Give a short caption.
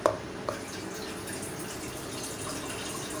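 Small clicks of a knife tapping against a glass serving dish while cutting into a layered chocolate biscuit dessert, over a steady background hiss.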